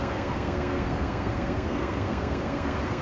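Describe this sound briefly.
Rubber-tyred Line 15 monorail train (Bombardier Innovia Monorail 300) running past on its elevated concrete guideway: a steady noise with a faint steady hum underneath.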